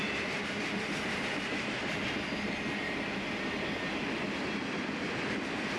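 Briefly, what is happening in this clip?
BNSF freight train rolling past close by: a loud, steady rumble of steel wheels on the rails, with clickety-clack over the rail joints.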